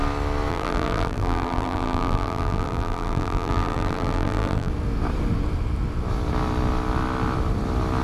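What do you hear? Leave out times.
Yamaha WR155R's 155 cc single-cylinder engine accelerating hard, its pitch climbing.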